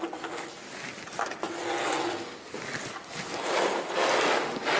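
Thin steel cable rubbing and scraping as it is pulled by hand through small plastic guide tubes in the PVC-foam wing ribs, with a couple of small clicks about one and a half seconds in and louder rubbing near the end.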